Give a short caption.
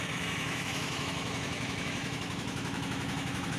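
An engine idling steadily.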